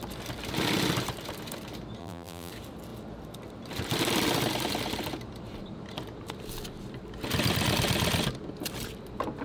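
Industrial sewing machine stitching a webbing pull tab onto camouflage nylon in three quick runs of rapid, even stitching: a short burst about half a second in, then longer runs about halfway and near the end.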